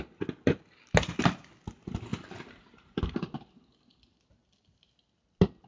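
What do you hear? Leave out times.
Fireworks and firecrackers going off.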